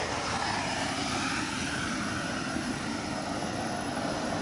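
Mini jet turbine engine on a Traxxas X-Maxx RC truck running steadily while the truck drives off under remote control.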